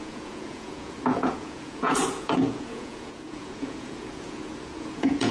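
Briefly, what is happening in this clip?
Short clicks and knocks of hard plastic parts being handled: the wet grinder's coconut scraper head is lifted off its drive shaft and the plastic scraper bowl is moved. A few separate knocks.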